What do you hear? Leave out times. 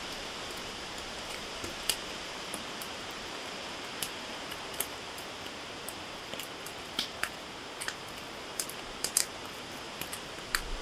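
Small wood campfire crackling: scattered sharp snaps and clicks at uneven intervals over a faint hiss.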